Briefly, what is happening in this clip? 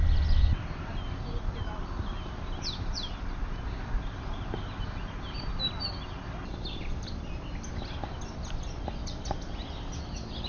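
Songbirds singing and calling in spring woodland and hedgerows.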